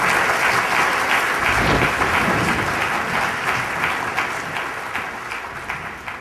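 Audience applauding, a dense patter of many hands clapping that slowly fades away over the last few seconds.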